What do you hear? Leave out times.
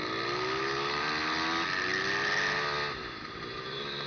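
160cc single-cylinder four-stroke pit bike engine heard from on board while racing, its revs climbing and dropping again and again as it is accelerated out of corners and backed off into them, with wind rushing past.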